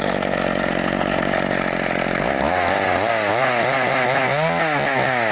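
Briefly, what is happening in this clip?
McCulloch Mac 110 two-stroke chainsaw running, idling between quick blips of the throttle.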